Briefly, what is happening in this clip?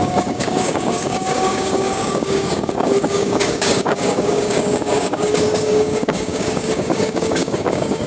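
Suburban electric train running, heard from an open coach doorway: a steady rumble and rattle of wheels on the rails, with many sharp clicks over rail joints.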